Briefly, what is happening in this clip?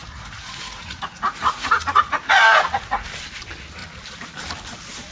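Chickens clucking in short calls.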